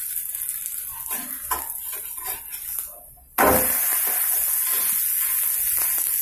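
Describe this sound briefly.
Spatula scraping and tapping on a flat tawa as the wheat ada cooks, with a faint sizzle.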